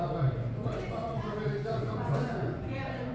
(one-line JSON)
{"title": "Barca de Alva, Portugal", "date": "2012-03-26 11:40:00", "description": "Gravacao binaural em Barca de Alva. Mapa Sonoro do Rio Douro Binaural recording in Baraca de Alva, Portugal. Douro River Sound Map", "latitude": "41.03", "longitude": "-6.94", "altitude": "138", "timezone": "Europe/Lisbon"}